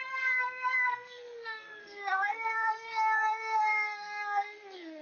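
A cat giving one long, drawn-out meow of about five and a half seconds. Its pitch dips briefly a little past two seconds in and slides down at the end.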